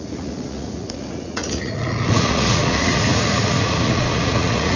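Industrial steam iron pressing a wool coat panel. After a click about one and a half seconds in, a steady electric hum and a hiss of steam start and run on.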